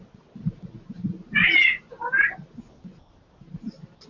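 Domestic cat meowing twice, a longer meow about one and a half seconds in, followed at once by a shorter one.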